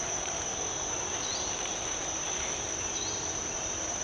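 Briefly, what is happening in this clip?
Tropical forest insects droning in one steady, high-pitched tone.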